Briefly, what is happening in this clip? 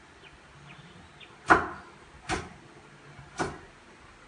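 Kitchen handling sounds.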